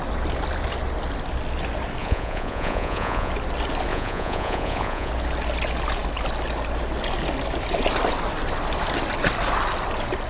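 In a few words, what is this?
water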